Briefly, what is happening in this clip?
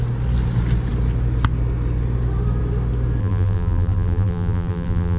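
Steady low hum of running kitchen equipment.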